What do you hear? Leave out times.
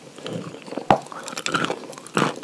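Close-up crunching and chewing of chalk: an irregular, dense run of sharp crisp bites and cracks over steady chewing.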